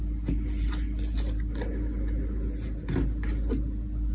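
Tarot cards being handled on a table: faint scattered taps and slides of card stock as cards are drawn and held up, the clearest tap about three seconds in, over a low steady hum.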